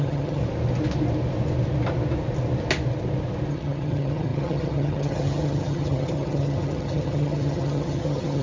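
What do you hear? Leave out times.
Chopped garlic sizzling in hot oil in a wok over a gas flame, with a steady low hum underneath.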